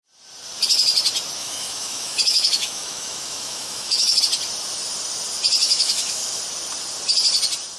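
A small animal's call: five short, rapid trills of evenly spaced pulses, repeated about every second and a half over a steady hiss.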